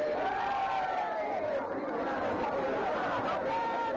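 Several conch shells blown at once in long, overlapping notes that bend up and down in pitch, over the voices of a crowd.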